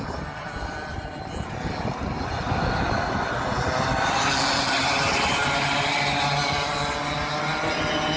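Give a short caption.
Racing kart engines buzzing around a dirt track.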